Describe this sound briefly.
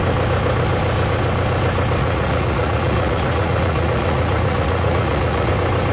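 John Deere tractor engine running steadily, with a low, even drone.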